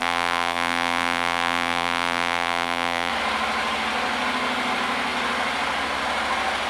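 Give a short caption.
Honda NC750X's parallel-twin engine idling steadily.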